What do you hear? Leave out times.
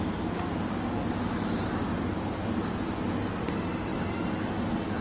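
Graphite pencil scratching on sketchbook paper in short, faint drawing strokes, coming in small clusters over a low steady hum.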